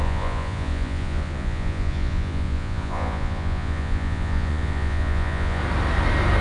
Sitting in front of the temple, Sony PCM D50 + Soundman OKM II
11 September 2013, ~09:00